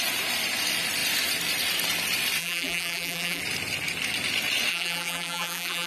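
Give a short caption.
Motorised toy Thomas the Tank Engine running around a plastic track pulling wagons: a steady whir of its small motor and wheels.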